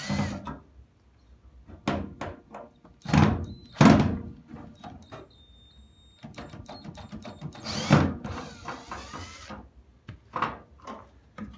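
Cordless drill-driver backing out screws from a washing machine's plastic kick panel, its motor whining up in two short runs, one just after the start and a longer one near the two-thirds mark. Between the runs come clicks and a couple of sharp knocks against the plastic panel.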